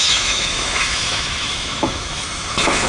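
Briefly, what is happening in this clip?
Compressed air hissing out through the valve of an RV's front suspension airbag as it is deflated.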